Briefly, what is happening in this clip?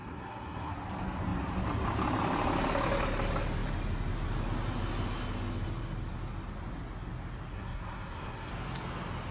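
Road traffic passing close by: a city bus drives past.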